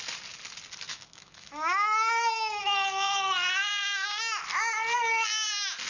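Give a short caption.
Crinkle-toy baby newspaper crackling as it is grabbed and shaken.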